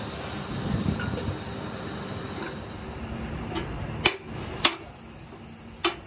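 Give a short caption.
Hammer blows on a steel wheel-rim band clamped in a four-jaw chuck.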